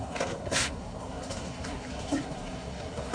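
Water trickling and dripping from the tap of a foot-pumped portable wash basin while hands are washed under it, with a few short splashes. A sharp click right at the start.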